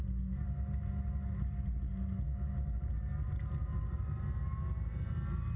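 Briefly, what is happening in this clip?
Toyota 4AGE 1600cc twin-cam four-cylinder engine of an MG Midget race car driven hard on track, heard from inside the open cockpit, its pitch rising and falling as the driver works through the revs and gears.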